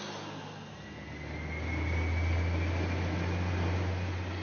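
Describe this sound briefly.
Truck-mounted borewell drilling rig running steadily while drilling.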